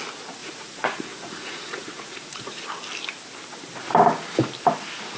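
A man chewing a mouthful of deep-fried rainbow smelt, eaten bones and all, with faint scattered clicks of chewing.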